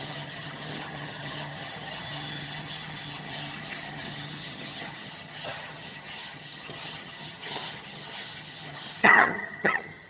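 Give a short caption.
Chalkboard duster wiping chalk off a board in quick back-and-forth scrubbing strokes.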